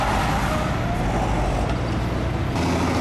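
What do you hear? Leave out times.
Heavy diesel earthmoving machinery running, continuous and loud.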